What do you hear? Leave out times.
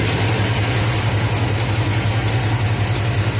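A steady low engine hum under a continuous hiss.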